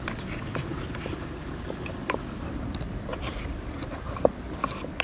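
Wooden spoon stirring chopped garlic in liquid in a small wooden bowl, with scattered light clicks and taps of the spoon against the bowl.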